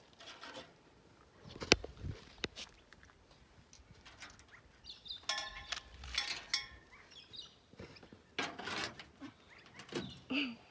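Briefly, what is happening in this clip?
Scattered knocks and rustles from hands working a purse net at a rabbit hole in a corrugated-iron shed wall.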